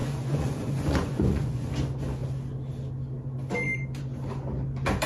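Clothes rustling as laundry is pushed into a top-loading washing machine, over a steady low hum. About four seconds in, a short high beep from the machine's control panel, then a loud knock near the end as the washer lid is shut.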